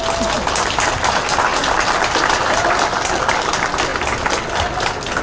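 Audience applauding: many hands clapping in a dense patter that eases off slightly near the end.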